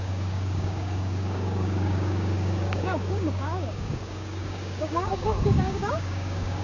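Boeing 787-8 Dreamliner's engines running at low taxi power as the airliner rolls along the runway after landing: a steady low hum that swells and then fades about three and a half seconds in. People talk close to the microphone from about two and a half seconds in.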